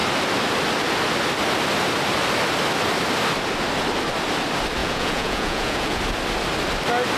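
Swollen waterfall, muddy brown floodwater pouring down over rocks: a loud, steady rush of water.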